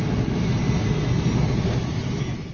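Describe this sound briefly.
Small twin-engine airplane's engines heard from inside the cabin.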